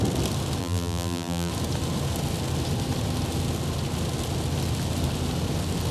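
Steady road noise inside a moving car: a constant low rumble of engine and tyres.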